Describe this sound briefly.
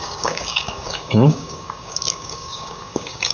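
Close-up mouth sounds of a man chewing fried noodles (mie goreng) and yellow rice eaten by hand: small wet clicks and smacks throughout.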